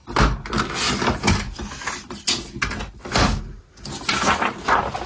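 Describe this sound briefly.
Paper trimmer cutting sheets of patterned paper: the blade carriage sliding along its rail, with paper rustling as sheets are moved and lifted.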